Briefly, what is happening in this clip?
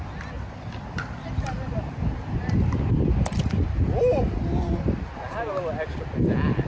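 Players' voices calling out across an open field during a roundnet (Spikeball) rally.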